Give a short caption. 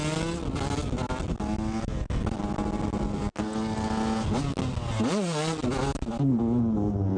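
Husqvarna TE 125's two-stroke single engine, with an aftermarket exhaust, revving hard as the bike accelerates.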